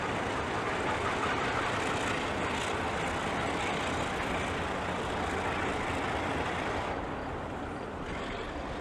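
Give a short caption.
Alco diesel locomotives passing close by, their engines running with the rumble and clatter of wheels on rail.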